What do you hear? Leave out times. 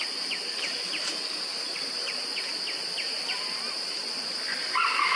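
Forest ambience dominated by a steady, high-pitched insect drone.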